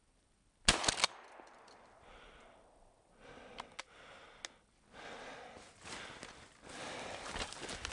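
A shotgun shot about half a second in, loud and short. A few sharp clicks follow, then footsteps crunching through snow and dry brush.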